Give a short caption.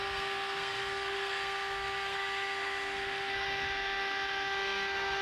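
Wood router running with a steady high whine as it trims a maple-topped guitar body to a template.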